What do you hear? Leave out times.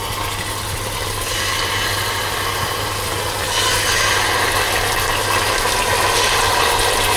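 Pukeko thighs sizzling as they brown in hot olive oil in a stainless steel stockpot.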